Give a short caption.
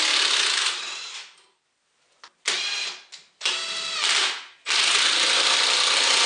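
Makita cordless impact wrench hammering on the pinion nut of a Dana 30 axle in four bursts, the first and last the longest, as it draws the pinion and yoke down to take the slop out of the pinion.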